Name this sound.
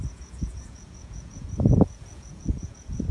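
insect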